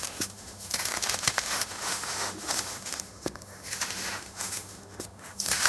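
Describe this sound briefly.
Dry red dirt and crumbly lumps being crushed in the hands and sifted through the fingers into a basin of loose powder.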